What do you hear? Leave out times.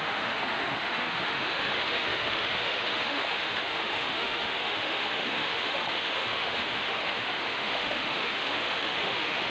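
Shallow river water rushing over and between rocks, a steady, even rush.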